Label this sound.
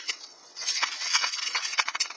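raccoon eating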